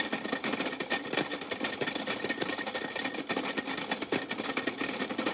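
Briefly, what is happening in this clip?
Toy washing machine running, its small motor and plastic drum making a steady buzzing rattle with a thin high whine throughout.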